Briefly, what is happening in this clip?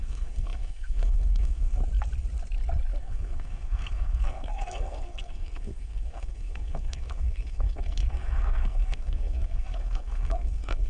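Underwater sound of river water moving around a submerged camera: a steady low rumble with faint gurgling and scattered small clicks and ticks.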